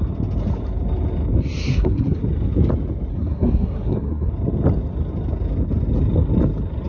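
A fishing boat's low rumble, with wind buffeting the microphone in irregular gusts. There is a brief high hiss a little over a second in.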